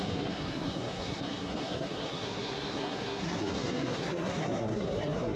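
Wind rushing over the microphone and tyres rolling on the road as a Harley-Davidson motorcycle coasts downhill with its engine off, with no engine running. The rushing grows a little louder about three and a half seconds in.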